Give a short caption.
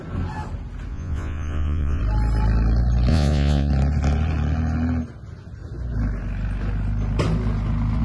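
Heavy diesel engine of earthmoving machinery running steadily under load.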